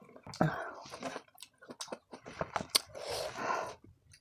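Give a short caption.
Close-up mouth sounds of someone chewing soft kiwi fruit, wet and irregular, with a few light clicks of a metal fork against the bowl.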